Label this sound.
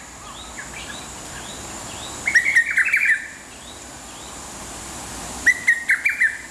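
cuckoo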